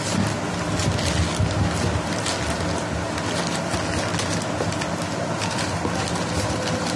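Plastic courier mailer bag crinkling and rustling as hands pull at its torn opening and work the box inside, with irregular sharp crackles.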